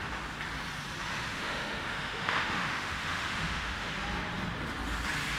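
Ice hockey skates scraping and carving on the rink ice over a steady background hiss. Two louder scrapes come about two and a half seconds in and again near the end.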